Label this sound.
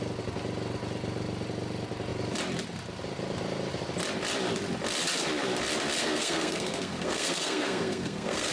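motorcycle engine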